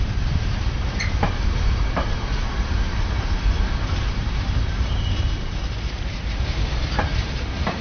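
Freight train wagons rolling past at close range: a steady low rumble of steel wheels on rail, with a few sharp clicks from the wheels. The rumble eases off near the end as the last wagon goes by.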